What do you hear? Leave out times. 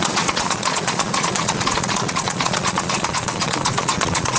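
Hooves of gaited horses clip-clopping rapidly on asphalt, a fast run of hoofbeats, over a steady low hum that shifts pitch a few times.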